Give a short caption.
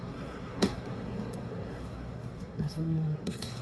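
Metal fork mashing banana on a ceramic plate, with sharp clinks of the tines against the plate.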